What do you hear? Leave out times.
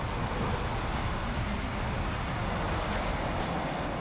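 Steady city road traffic: a continuous low rumble of cars on the street and the nearby overpass.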